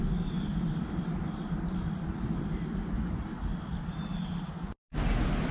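Outdoor ambience at a backyard feeder: a steady low rumble with a few faint high chirps. The sound cuts out for a split second about four and a half seconds in, then the same rumble resumes.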